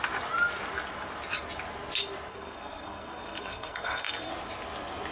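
A ladle scooping vegetable stew from an enamel pot into a bowl: wet dripping and squishing, with a few sharp clicks of the ladle against the dish, the loudest about two seconds in.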